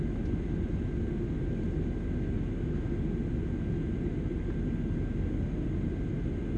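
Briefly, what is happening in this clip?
Boeing 737-800's CFM56 turbofan engines at low thrust while taxiing, heard inside the cabin at a window seat by the wing: a steady low rumble with a thin, steady whine above it.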